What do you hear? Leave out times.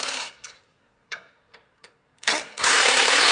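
Cordless impact gun with a 12 mm socket backing out the bolts of a catalytic-converter bracket: three short whirring runs.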